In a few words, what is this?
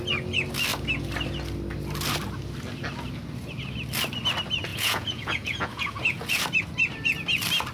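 cleaver chopping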